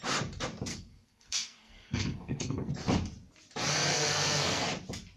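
Cordless drill-driver driving M5 machine screws into metal hollow wall anchors in short trigger bursts, with one longer steady run of over a second near the end as a screw is tightened.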